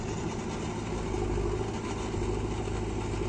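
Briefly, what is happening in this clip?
Diesel engines of a JCB 3DX backhoe loader and a farm tractor running steadily at low revs, a constant low hum with a few light knocks.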